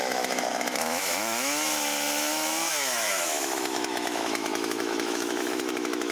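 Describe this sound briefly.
Poulan Pro 46cc two-stroke chainsaw with a 20-inch bar cutting through a fallen tree trunk. Its engine pitch climbs and drops several times between cuts, holding a steady high pitch while the chain is in the wood.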